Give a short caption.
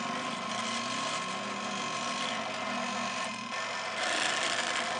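Pillar drill running with a steady whine while its twist bit drills into a metal block, cutting with a continuous grinding hiss.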